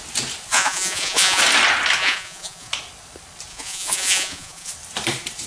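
Plastic window tint film being handled and slid on a car door window: irregular rustling and crinkling of the film, with a sharp tap about three-quarters of a second in.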